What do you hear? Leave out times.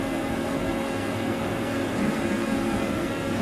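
Gildemeister NEF-CT 40 CNC lathe powered up and idling: a steady machine hum with several held tones.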